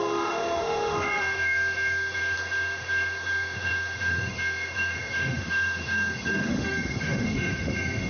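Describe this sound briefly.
Grade-crossing warning bell ringing rapidly and steadily as the crossing gates come down.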